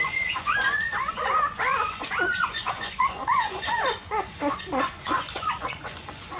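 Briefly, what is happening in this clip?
Young puppies squeaking and whimpering while they suckle from their mother.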